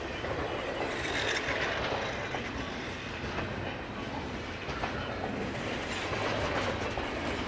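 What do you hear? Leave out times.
Double-stack intermodal freight train's well cars rolling past.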